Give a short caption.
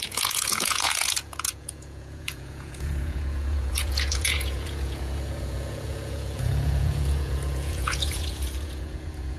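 A car tyre rolling over soft, wet things on concrete, jelly-filled balloons and Orbeez water beads, over the low rumble of the car.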